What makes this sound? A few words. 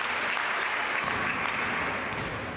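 crowd, basketball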